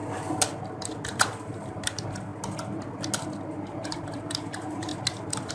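Computer keyboard keys being typed in a quick, irregular run of faint clicks, over a steady low hum.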